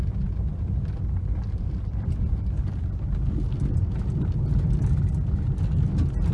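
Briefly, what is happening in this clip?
1999 Nissan Altima's 2.4-litre four-cylinder engine running under light throttle, with tyre and road noise, heard from inside the cabin as the car drives slowly around a gravel lot.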